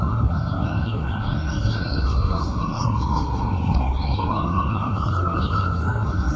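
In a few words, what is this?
siren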